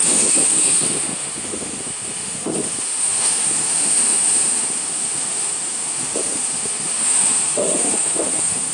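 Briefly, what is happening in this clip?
Ocean waves breaking and washing over boulders at the shoreline, with wind buffeting the microphone.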